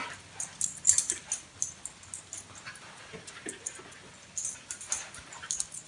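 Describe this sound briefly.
A dog moving about and sniffing as it searches a room for a scent: many faint, scattered clicks and ticks from its nails and gear. A low steady hum runs underneath.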